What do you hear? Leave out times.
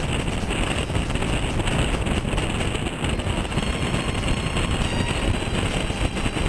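Wind buffeting the microphone, a loud, rough, gusting rumble.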